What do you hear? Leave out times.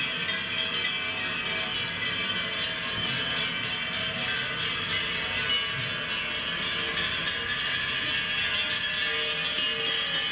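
Many large cowbells (Treicheln) hung on a passing herd of cows, clanging together in a continuous, dense jangle of overlapping tones.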